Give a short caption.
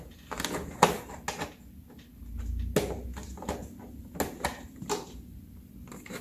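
Plastic roof pieces of an Ultimate Arendelle Castle toy playset being handled and pushed into place: irregular light clicks and knocks of plastic on plastic, with a few sharper clicks and low handling bumps.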